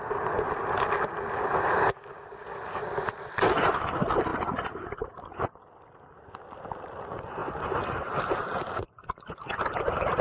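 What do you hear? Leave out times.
Breaking surf and churning seawater heard through a waterproof camera's built-in microphone at and below the waterline.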